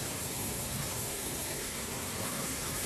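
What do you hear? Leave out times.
Automatic car wash running: spinning cloth brushes swishing over a car under a steady hum.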